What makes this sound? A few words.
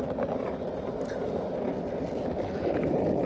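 skateboard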